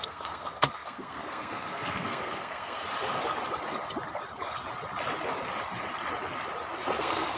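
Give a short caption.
Shallow seawater washing and trickling around shoreline rocks, a steady wash with a few small splashes and clicks.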